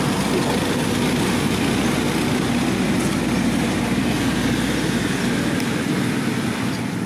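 Steady low rumble of motor-vehicle traffic, its deepest part fading about five and a half seconds in.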